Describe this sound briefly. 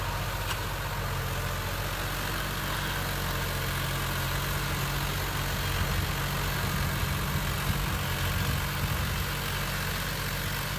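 John Deere 5405 tractor's diesel engine running steadily while pulling a tined cultivator through the soil.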